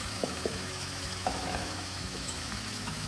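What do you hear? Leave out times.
Hot oil sizzling in a metal karahi as red lentils are poured in and stirred with a spatula.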